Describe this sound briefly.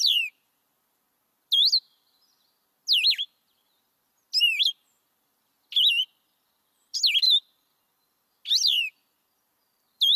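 Blue-headed vireo singing.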